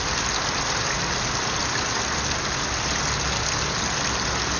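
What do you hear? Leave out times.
Small garden-pond waterfall splashing steadily.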